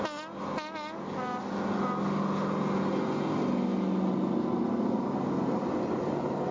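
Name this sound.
diesel locomotive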